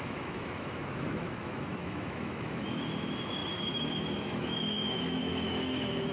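Road traffic passing steadily, with vehicle engines running low underneath. A thin steady high tone joins about two and a half seconds in, and engine hum grows near the end as another vehicle approaches.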